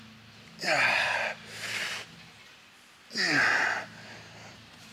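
A man's strained grunting exhalations on the effort of single-arm cable lat pulls, two in this stretch about two and a half seconds apart, each falling in pitch.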